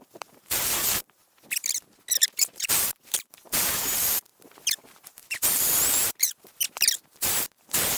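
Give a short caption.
Greenworks 40-volt cordless electric chainsaw cutting fallen tree limbs in many short stop-start bursts. The motor whines high while the chain bites the wood, and it stops dead between each burst.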